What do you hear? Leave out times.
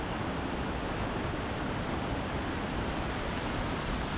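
Waterfall's falling water rushing steadily.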